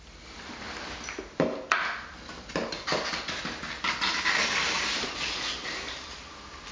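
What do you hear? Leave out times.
A metal spreading tool scraping and smearing Laticrete Hydro Ban liquid waterproofing membrane over fabric tape at the wall-floor joint of a shower, with a few sharp taps of the tool.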